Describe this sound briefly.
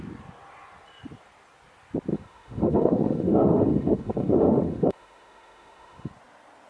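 Wind buffeting the camera microphone in gusts that start and stop abruptly.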